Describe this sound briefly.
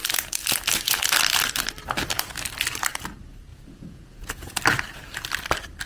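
Thin clear plastic toy bag crinkling and tearing as it is handled and ripped open by hand, close to the microphone.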